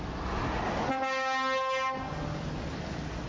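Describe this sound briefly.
A convoy of trucks and vans passing on a wet road, tyres hissing and engines running.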